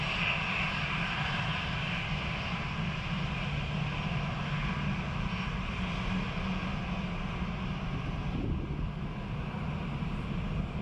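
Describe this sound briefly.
Airbus A320's CFM56 turbofan engines running at low taxi power as the jet rolls slowly past: a steady jet roar with a high whine over a low rumble.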